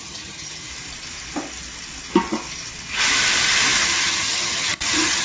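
Blended chilli, shallot, garlic and shrimp-paste spice paste frying in hot oil in a stainless steel pot. At first it is a soft sizzle with a couple of light knocks of the spatula; about three seconds in, the sizzle turns much louder and holds as the paste is stirred. This is the tumis stage, where the paste is fried until the oil separates.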